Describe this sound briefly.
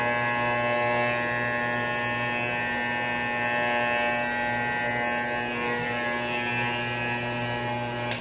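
Corded electric hair clippers with a grade 1 guard running steadily, a mains-hum buzz whose tone shifts slightly as the blades pass through hair on the head.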